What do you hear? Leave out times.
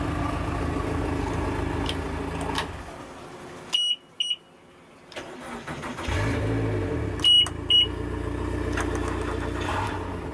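Honda outboard engines running steadily.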